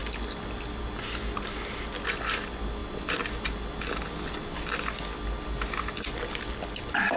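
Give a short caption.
Eating sounds: chewing and small mouth clicks.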